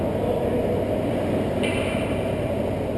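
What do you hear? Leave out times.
Ice hockey play: skate blades scraping the ice and the clack of sticks and puck, with several sharp knocks spread through, over a steady rink hum.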